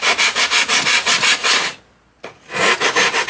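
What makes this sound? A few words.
wood sanding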